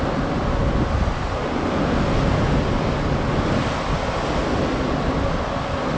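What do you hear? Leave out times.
Sea swells washing past a cruise ship under way.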